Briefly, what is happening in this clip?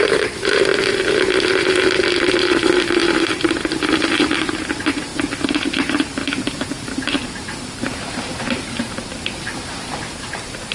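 A thick stream of espresso pouring from the bottomless portafilter of a lever espresso machine, with a soft patter of small crackles and drips.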